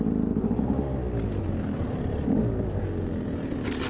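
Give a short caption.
Dirt bike engine running slowly off-road, its pitch rising and falling as the throttle is worked on and off.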